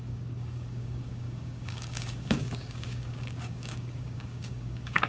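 Pages of a large hardcover picture book rustling and crinkling as the book is handled and turned, with a sharp knock about two and a half seconds in and a short flurry of rustles near the end, over a steady low hum.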